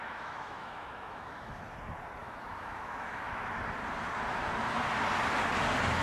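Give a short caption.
Airbus A340-300's four CFM56 turbofan engines at take-off power as the airliner begins its take-off roll.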